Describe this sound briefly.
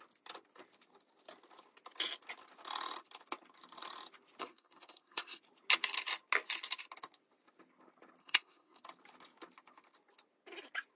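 Irregular metallic clinks, taps and rattles of hand tools and loose parts as an NP207 transfer case is unbolted and its case split in half.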